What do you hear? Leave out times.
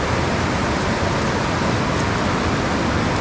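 Steady rushing of a shallow, rocky stream pouring over boulders and small cascades.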